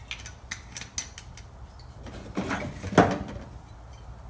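A few light clicks, then a short louder rustle a little past halfway, as a small bottle and its wrapper are handled.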